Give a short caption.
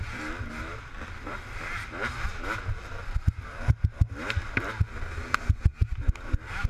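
KTM 250 XC two-stroke dirt bike engine racing, its pitch rising and falling as the throttle is worked, over a constant run of short low thumps.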